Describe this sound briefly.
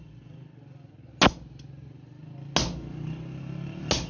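Hammer blows on a sickle blade held on a steel anvil during forging.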